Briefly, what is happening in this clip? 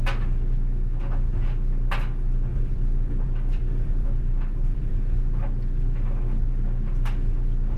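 GE Spacemaker DSKS333E laundry dryer running: a steady low hum from the motor and tumbling drum, partly picked up through a contact mic on the front panel.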